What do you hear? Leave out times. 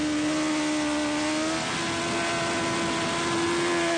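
Suzuki GSX-R1000 K5 superbike's inline-four engine running hard at high revs, heard onboard at racing speed. Its note rises and falls slowly and dips sharply in pitch a couple of times, over a steady rush of wind.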